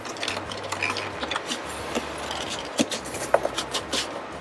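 Cardboard packaging handled by hand: a printed card sleeve slid off a cardboard box, giving light scraping and rustling with scattered soft clicks and taps.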